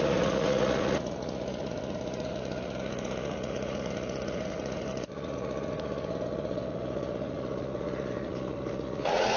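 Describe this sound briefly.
Small portable generator pull-started: a few short sharp pulls.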